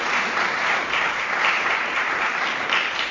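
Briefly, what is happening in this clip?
Audience applauding.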